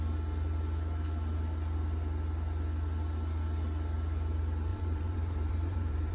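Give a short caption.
Pen-style rotary tattoo machine running with a steady, unbroken low hum.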